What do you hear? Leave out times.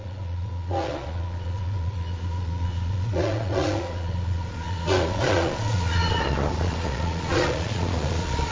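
Freight train passing close by.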